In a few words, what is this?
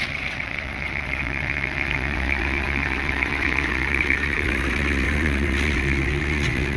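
pickup truck engine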